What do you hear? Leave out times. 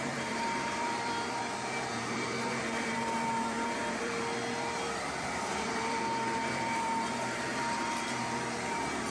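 Sanitaire commercial upright vacuum running steadily as it is pushed over carpet, a continuous motor hum and airflow rush.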